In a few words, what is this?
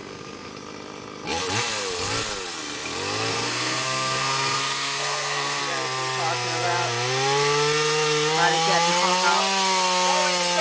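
chainsaw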